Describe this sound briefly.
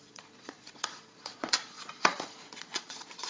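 Hands opening a small cardboard box and pulling at the tape on its bottom: irregular crinkling of paper card and tape, broken by sharp clicks and snaps.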